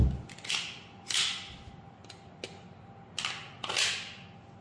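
Army Armament R601 Combat Master gas-blowback airsoft pistol firing twice, about a second and about four seconds in: each shot is a sharp pop with a short fading hiss of gas, preceded by a lighter click. A dull knock at the start.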